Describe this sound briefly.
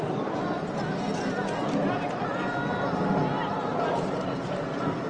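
Indistinct talk from onlookers over the hoofbeats of a four-horse carriage team driven at speed through a marathon obstacle, at a steady level throughout.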